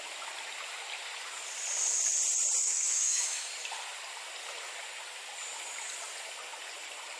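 Shallow creek running, a steady faint rush of water. A louder, high-pitched hiss swells and fades about one and a half seconds in, with a fainter one near the end.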